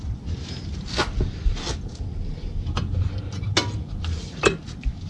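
New brake pads clinking into the caliper bracket against the rotor: a handful of sharp metal clicks and clinks, spread irregularly over a few seconds.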